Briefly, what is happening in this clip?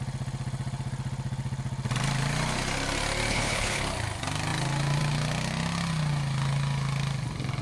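ATV engine running while plowing snow with a front blade, its pitch rising and falling as the throttle opens and closes.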